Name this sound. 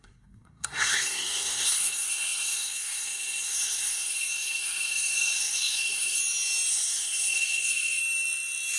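circular saw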